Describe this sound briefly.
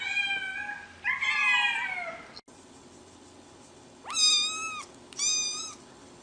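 Cats meowing over and over in three separate clips: a first run of bending meows.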